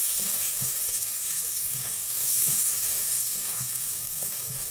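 Masala gravy sizzling in a kadai as it is stirred with a spatula: a steady high hiss that swells twice, with soft knocks of the spatula against the pan.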